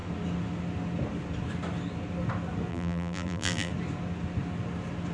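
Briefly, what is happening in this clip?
Kitchen work: scattered knocks and clinks of dishes, utensils and cupboards being handled, over a steady low hum of kitchen equipment.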